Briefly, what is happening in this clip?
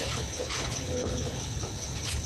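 A brush scrubbing wet feet in quick, repeated, rasping strokes.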